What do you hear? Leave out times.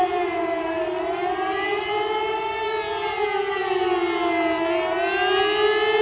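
A siren wailing.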